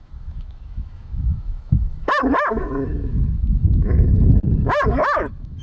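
Saluki barking on the leash: two quick barks about two seconds in and two more about two and a half seconds later. It is reactive barking by a dog-aggressive dog during an encounter with another dog.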